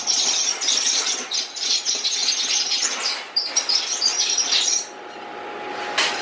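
Puppies squealing and yelping in quick high-pitched bursts, which stop abruptly about four and a half seconds in.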